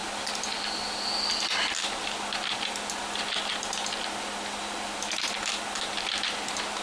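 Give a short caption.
Sparse clicks of a computer keyboard and mouse, a few at a time.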